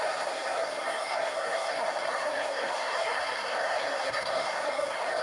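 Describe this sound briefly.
Marvy Uchida embossing heat gun blowing steadily, a constant whooshing fan and air noise, drying wet matte medium on a paper collage.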